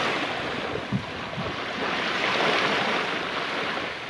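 Steady rush of wind and sea waves, an even hiss with no pitch to it.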